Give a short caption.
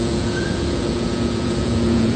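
Hydraulic scrap-metal baler running: its hydraulic power pack gives a steady low hum.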